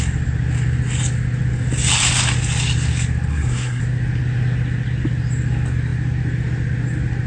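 Steady low mechanical hum, with a brief scraping rustle about two seconds in.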